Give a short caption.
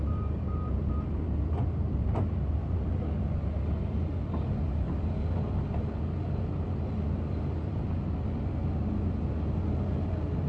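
Excavator diesel engines running steadily.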